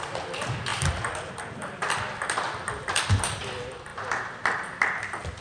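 Table tennis balls clicking against bats and tables in quick, irregular hits from rallies at several tables at once.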